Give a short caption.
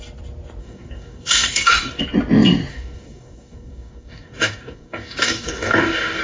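Steel parts of a portable valve seat cutter clinking and knocking against each other and the engine block as the cutter is handled and lifted off: a scattering of separate metallic clinks.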